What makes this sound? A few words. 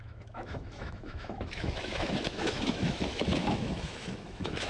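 fish splashing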